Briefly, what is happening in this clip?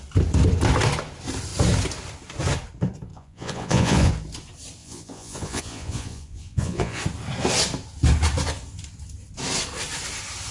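A taped cardboard box being opened by hand: packing tape scraped and pulled off, and the cardboard rustling and knocking in irregular bursts.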